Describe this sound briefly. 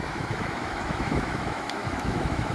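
Strong current pouring out of a lagoon spillway, a steady rushing noise, with wind buffeting the microphone underneath.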